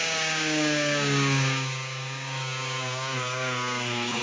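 Corded DeWalt angle grinder cutting into a thick plastic barrel. The motor's whine sinks in pitch and recovers as the blade loads up and bogs in the plastic, under a steady hiss of cutting.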